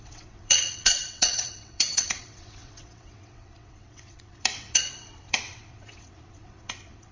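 Metal spoon clinking and scraping against a bowl while stirring a thick mixture: a quick run of about five clinks starting about half a second in, three more around four and a half seconds in, and a fainter one near the end.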